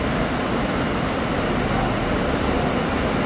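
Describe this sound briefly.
Heavy downpour: a loud, steady hiss of rain falling on a wet street and pavement.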